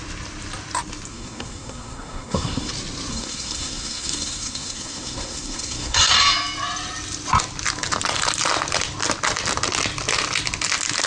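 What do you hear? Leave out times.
Wire whisk beating eggs in a ceramic bowl, a rapid even clinking, over the sizzle of mushrooms frying in a pan.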